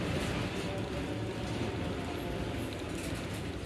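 Vintage tram running along street track, heard from inside the car: a steady, loud low rumble of wheels on rails and running gear.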